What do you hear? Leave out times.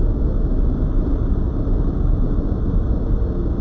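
Keihan 700 series electric train car rolling past at low speed, a steady low rumble of its wheels and running gear.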